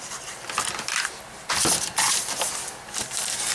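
Paper tag envelopes and cardstock being handled and pressed together: a run of short, irregular rustles and crinkles, the loudest a little past the middle.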